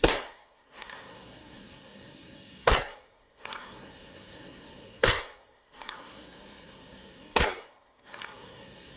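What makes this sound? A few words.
pistol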